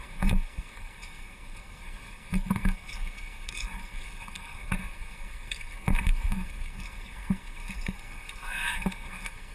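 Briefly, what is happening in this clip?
Irregular knocks, scrapes and clicks of a rock climber's hands, shoes and gear against the rock, close to a helmet-mounted camera.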